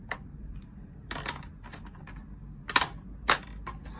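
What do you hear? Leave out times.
Small clicks and taps of paintbrushes and plastic water brushes being handled and laid into a metal watercolour tin.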